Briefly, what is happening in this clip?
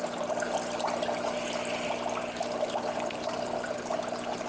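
Reef aquarium water circulation: a steady trickle and splash of running water with small crackles, over a steady low hum.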